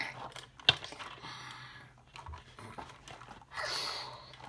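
Breathy mouth noises imitating a tyrannosaurus gulping down its prey, with a sharp click of plastic toys about a second in and a longer breathy hiss near the end.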